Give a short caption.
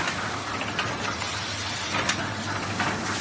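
Paper takeaway-box carton erecting machine running: a continuous mechanical clatter with frequent sharp clacks and knocks over a steady low hum.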